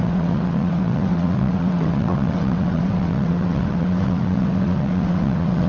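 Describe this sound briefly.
Steady low mechanical hum with a faint high-pitched whine above it.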